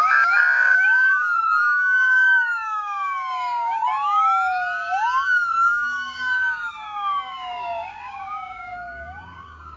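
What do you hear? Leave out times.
Several emergency-vehicle sirens on passing fire trucks wailing at once, their slow rising and falling tones overlapping out of step.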